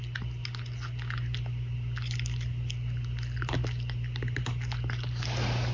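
Cat crunching dry kibble: a run of faint, crisp crunches, with two louder ones about three and a half and four and a half seconds in. A steady low hum runs underneath, and a soft hiss comes in near the end.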